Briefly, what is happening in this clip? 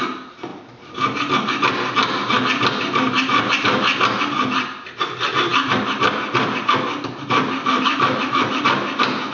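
Coping saw cutting a slot into a thin wooden board by hand, its fine blade rasping through the wood in rapid back-and-forth strokes.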